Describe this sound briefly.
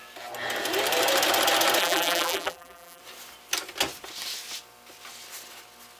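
Electric sewing machine stitching fold-over elastic binding onto PUL fabric.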